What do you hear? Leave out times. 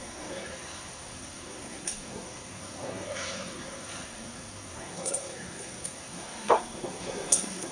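Small metal clicks and clinks of hand tools and small screws being worked out of the aluminum retaining ring over the pump's oil seal.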